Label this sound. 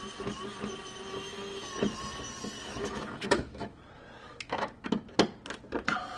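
electric screwdriver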